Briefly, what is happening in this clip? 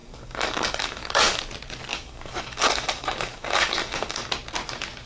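Plastic wrapper of a trading-card rack pack crinkling and crackling in irregular bursts as it is pulled open and handled.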